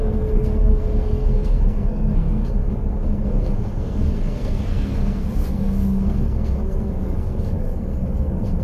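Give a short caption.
Volvo B11R coach driving along, heard from inside the front of the cabin: a steady low drone of its diesel engine and road noise.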